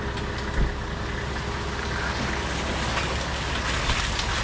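An off-road vehicle's engine running steadily close by, with two brief thumps, one about a second in and one near the end.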